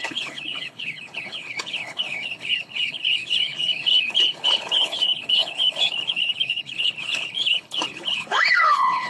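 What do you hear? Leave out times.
A group of ducklings peeping continuously: rapid, overlapping high-pitched peeps.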